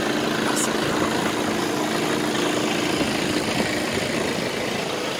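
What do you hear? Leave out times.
Iveco Stralis Hi-Way 460 tractor unit's six-cylinder diesel engine idling steadily.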